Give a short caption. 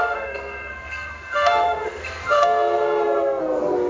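Passenger train horn sounding a series of long blasts and one short one as the train approaches.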